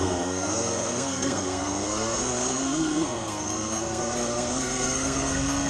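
Dirt bike engine pulling hard under the rider. Its pitch climbs and drops back three times, each rise cut short as the bike shifts up a gear.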